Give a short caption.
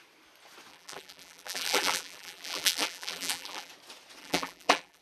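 Footsteps scuffing and crunching over debris on an old floor.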